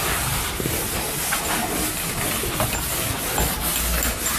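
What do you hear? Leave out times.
A cloth rubbing across a whiteboard as it is wiped clean, a faint scrubbing with scattered small ticks and taps.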